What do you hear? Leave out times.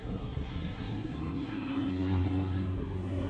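FPV racing quadcopter motors whining, their pitch swinging up and down with the throttle, over a steady low hum.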